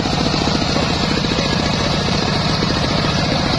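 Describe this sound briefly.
Homemade circular sawmill running steadily as its blade saws a slab off an acacia log.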